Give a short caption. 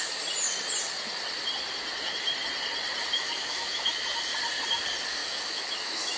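Steady outdoor nature ambience.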